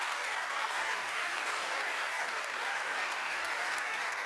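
Audience applauding: dense, steady clapping from a large crowd in a hall.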